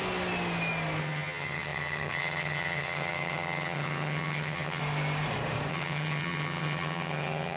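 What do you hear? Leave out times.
Porsche 996 GT3 RSR racing engine, a 3.6-litre flat-six, heard from inside the cockpit under hard running on track. The note climbs slowly through long pulls and steps or drops at gear changes, with a high whine that follows the engine speed.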